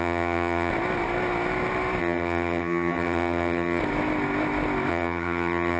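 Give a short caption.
Sprint car's V8 engine at speed, heard from the onboard camera.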